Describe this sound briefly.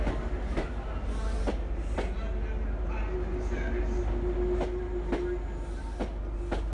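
First Great Western HST (InterCity 125) passing close along the platform: a heavy steady rumble from the diesel power car and coaches.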